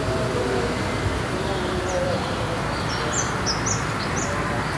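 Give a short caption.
Small songbird calling: two runs of short, high chirps.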